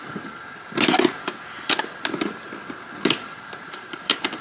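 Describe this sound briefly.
Scattered knocks, clicks and snaps of twigs and firewood being handled and broken while laying a fire in a flat-pack fire pit, with a few louder knocks.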